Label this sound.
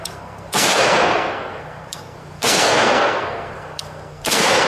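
rifle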